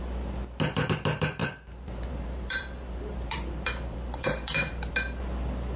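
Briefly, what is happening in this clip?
A metal spoon clinking and scraping against a glass measuring cup while seasonings are spooned in and stirred.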